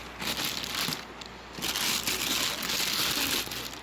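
Clear plastic bag wrapped around a sewing machine crinkling and rustling as it is handled, in irregular bursts, with a short lull about a second in and a longer spell of crinkling after it.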